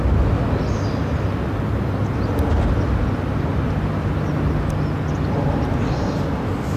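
Steady low drone of a large bulk carrier's engine as the ship passes close by, with birds chirping briefly a few times over it.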